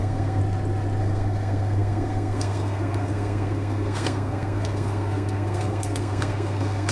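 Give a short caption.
Soft handling sounds of pizza rolls.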